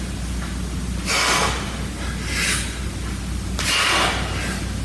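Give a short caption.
A man's heavy breathing during kettlebell sumo squats.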